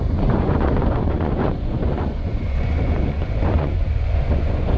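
Heavy wind noise buffeting the microphone of a moving motorcycle, over a steady low rumble.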